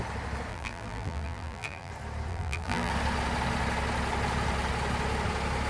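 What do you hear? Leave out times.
Scania LS 111 truck's 11-litre straight-six diesel running steadily. Its level and tone change abruptly several times.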